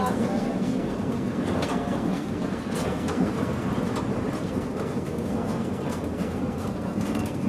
Old model tram.
Tech Note : Olympus LS5 Internal microphones.
Région de Bruxelles-Capitale - Brussels Hoofdstedelijk Gewest, België / Belgique / Belgien, 19 May 2022